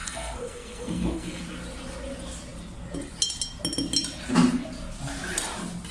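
Metal spoon scraping chili paste in a stainless steel pot and clinking against the mouth of a glass jar as the paste is spooned in, with a quick run of ringing clinks about three and a half seconds in.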